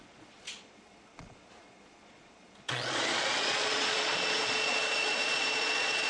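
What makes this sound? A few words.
vacuum cleaner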